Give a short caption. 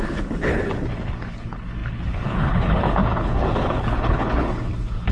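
Mountain bike riding down a dirt trail: tyres rolling over dirt and stones, with wind rumbling on the helmet camera's microphone and a few sharp knocks and rattles from the bike.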